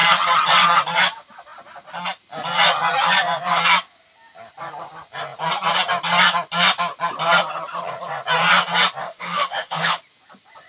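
Geese honking in three long bouts of loud, overlapping honks, the last lasting about five seconds and stopping shortly before the end.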